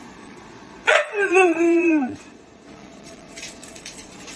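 A husky gives one drawn-out call about a second in, starting sharply and sliding down in pitch over just over a second.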